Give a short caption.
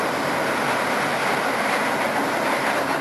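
Konstal 105Na tram running along the track at speed: a steady rumble of wheels and running gear, with a few faint clicks from the rails.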